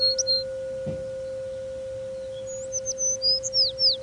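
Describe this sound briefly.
A singing bowl's steady ringing tone.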